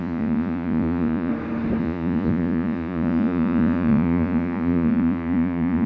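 Outdoor background noise: a steady low hum under a broad rushing haze, with wind buffeting the phone microphone.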